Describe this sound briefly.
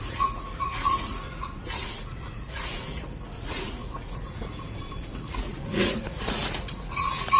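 Hand-milking a water buffalo.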